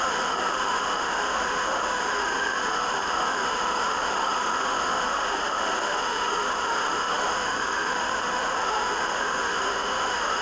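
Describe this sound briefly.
Hair dryer running steadily: a constant, even hiss of blown air that does not change.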